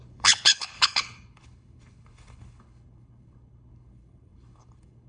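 A Quaker parrot and a sun conure squabbling: a quick string of about five loud squawks lasting about a second, starting about half a second in. It is a brief spat, the normal bickering between flockmates.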